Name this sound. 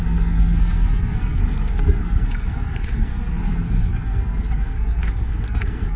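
footsteps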